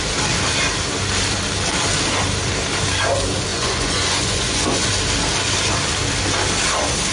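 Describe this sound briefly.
Toasted bread pieces being stirred through masala in a hot nonstick pan over a light sizzle, with scattered scrapes and taps of the stirring utensil against the pan.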